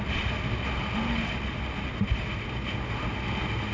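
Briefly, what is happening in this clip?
Suzuki Hayabusa's inline-four engine running under way, mixed with wind rushing over a helmet-mounted microphone.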